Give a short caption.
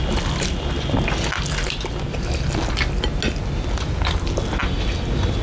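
Close-up eating sounds: wet smacking and chewing of mouthfuls, and fingers squelching rice into curry gravy, with many small sharp clicks.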